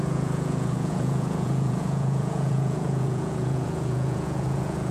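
Craftsman 13.5 HP OHV riding mower's engine running steadily as the mower cuts grass, with a slight regular waver in its hum.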